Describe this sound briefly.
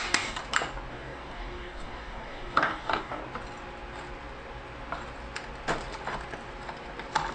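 Small metal hardware clicking and rattling as swivel caster wheels are fitted onto their axle bolts and tightened with a nut driver.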